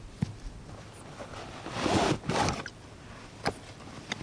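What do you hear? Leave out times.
Canvas rucksack being opened and unpacked by hand: straps and buckles undone, canvas and cloth rustling, and a cloth bag pulled out, with scattered small clicks and knocks.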